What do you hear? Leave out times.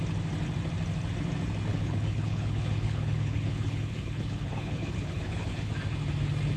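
Steady low hum of slow-moving vehicle engines as the flower-covered parade floats and an escort pickup truck pass.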